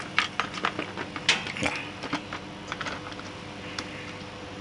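Plastic housing parts of a toy transformation belt being handled and fitted together: scattered light clicks and knocks of plastic, busier in the first couple of seconds and then sparse.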